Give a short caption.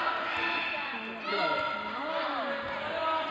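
Overlapping voices of children and adults calling out across a large indoor sports hall.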